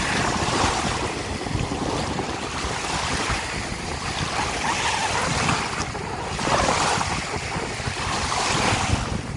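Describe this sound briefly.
Small sea waves washing in and breaking on a sandy shore.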